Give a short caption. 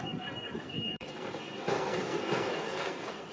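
Fireground noise.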